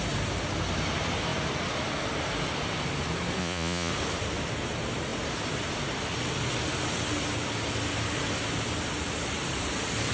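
Rain falling steadily on a wet paved street: an even, unbroken hiss.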